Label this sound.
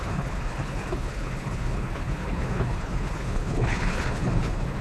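car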